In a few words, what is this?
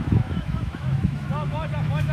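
hum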